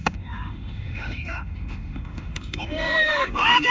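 Voices of cricket players calling out across the field, faint at first and louder near the end, over a steady low background rumble.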